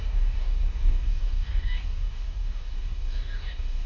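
Distant voices calling out twice, short high-pitched shouts about two and three and a half seconds in, over a steady low rumble.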